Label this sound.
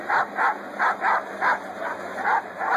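dog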